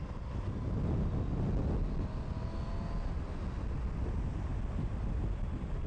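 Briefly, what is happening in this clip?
Motorcycle engine running under way with heavy wind noise over the microphone.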